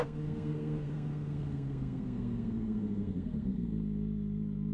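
Suzuki GSR 600's inline-four engine under way, its revs falling smoothly for a couple of seconds as the throttle is rolled off, then holding steady at lower revs. A short sharp click sounds about a quarter-second in.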